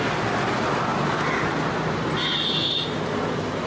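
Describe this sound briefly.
Roadside street ambience: traffic noise and background voices.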